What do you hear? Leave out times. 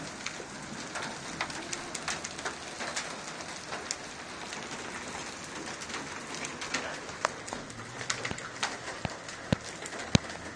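Hail and rain hitting wet pavement and nearby cars: a steady patter laced with irregular sharp cracks of single stones.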